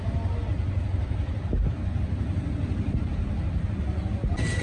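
Stick welding arc crackling on a truck axle housing tube over a steady low rumble. Near the end, sharp metallic taps with a steady ringing tone begin.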